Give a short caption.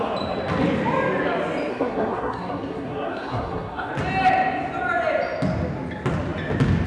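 A basketball bouncing on a hardwood court amid crowd and player voices shouting and chattering, echoing through a large gym.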